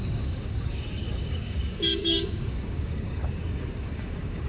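A vehicle horn gives two short toots in quick succession about two seconds in, over the steady low rumble of a moving vehicle on the road.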